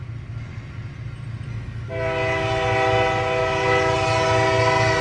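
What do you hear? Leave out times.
Lake State Railway freight train approaching a grade crossing: the diesel locomotives' rumble grows steadily louder while the locomotive horn sounds four long blasts for the crossing.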